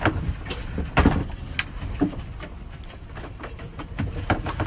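Camera handling noise: scattered knocks and clicks as the camera is passed from hand to hand, over a steady low rumble.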